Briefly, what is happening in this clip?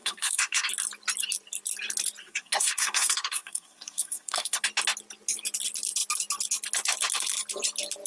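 Hands squeezing and rubbing grip tape wrapped on aero bars.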